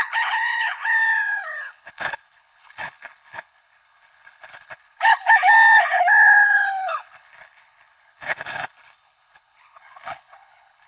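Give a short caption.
Roosters crowing.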